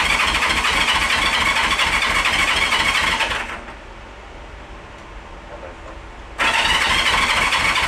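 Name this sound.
motorcycle starter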